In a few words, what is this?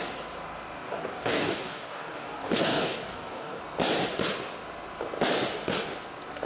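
fireworks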